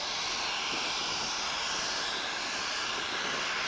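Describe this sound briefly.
Fairchild Swearingen Metro twin turboprop taxiing, its Garrett TPE331 engines giving a steady high whine over a rushing propeller hiss, growing louder as the aircraft comes closer.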